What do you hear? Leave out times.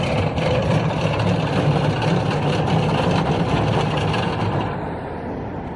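BT Optio OSE120CB electric order picker driving across brick paving.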